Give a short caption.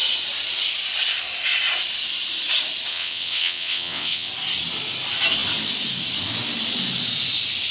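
A compressed-air canister spray gun hisses steadily as it sprays the underside of a three-wheeler.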